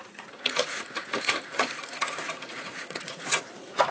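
The grey plastic side panel of an xTool P2 laser cutter being pulled off its housing and handled: a run of scraping and rattling clicks, with a couple of sharper clicks near the end.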